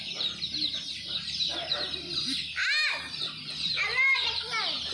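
Chickens clucking, with short repeated calls; the loudest come about three seconds in and again a second or so later.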